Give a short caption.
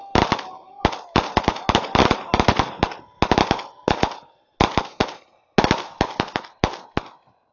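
Strings of firecrackers going off in rapid runs of sharp bangs, broken now and then by short pauses.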